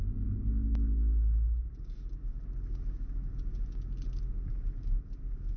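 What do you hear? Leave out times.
Land Rover engine running at low speed on a muddy off-road track, heard from inside the cabin as a steady low rumble.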